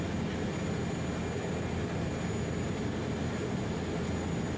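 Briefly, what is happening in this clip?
Single-engine floatplane's engine and propeller running with a steady, loud drone, heard from inside the cabin on the approach to a water landing.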